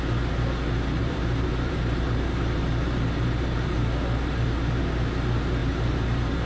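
12-volt air conditioner running at full blast with its fan on the top speed: a steady low hum under an even hiss, unchanging throughout.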